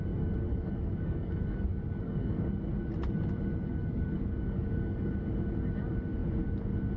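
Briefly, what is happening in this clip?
Airliner jet engines running at low taxi power, heard inside the cabin: a steady rumble with a few held humming tones.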